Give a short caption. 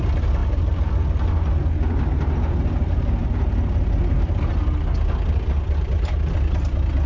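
UTB 445 tractor's diesel engine running steadily under way, heard from inside the cab.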